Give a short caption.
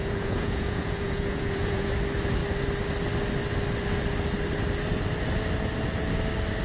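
Radio-controlled FPV model airplane's motor and propeller whining steadily over loud wind rush on the onboard camera.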